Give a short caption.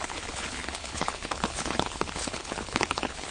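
Steady rain, with many separate drops tapping on an umbrella overhead.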